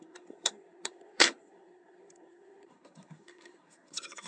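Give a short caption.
A knife chopping a hot dog on a cutting board.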